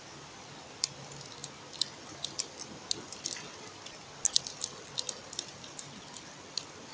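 Irregular sharp clicks and taps, busiest and loudest about halfway through: a small bird pecking at seed on a wooden bird-feeder tray.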